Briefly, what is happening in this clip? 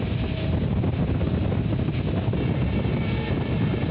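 Passenger coaches of a diesel-hauled train running at speed, with a continuous rumble of wheels on rails and wind rushing past the open window.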